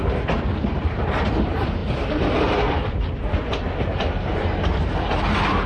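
Steel gondola freight cars of a Norfolk Southern train rolling past close by: a steady low rumble, with the wheels clacking at uneven intervals over the rails at the grade crossing.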